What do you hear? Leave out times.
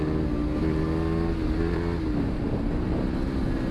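Single-cylinder KTM motorcycle engine accelerating through the gears.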